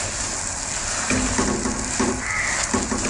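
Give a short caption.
Silicone spatula stirring and scraping semolina halwa and sugar around an aluminium pot in repeated strokes, with the halwa sizzling as it cooks.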